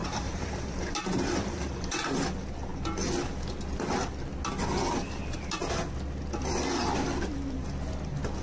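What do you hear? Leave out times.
Steel ladle stirring marinated mutton in thick masala in a stainless steel pot: irregular clinks and scrapes of metal on metal.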